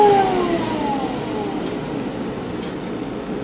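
A 286 desktop PC switched off with a click, then a falling whine as its MiniScribe 8051A hard drive spins down, fading out over about two seconds.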